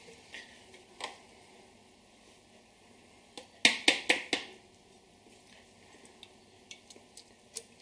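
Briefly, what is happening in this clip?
Hot water from an electric kettle trickling and dripping as an emptied steel tin of malt extract is rinsed out over a plastic fermenter, with small clinks of handling.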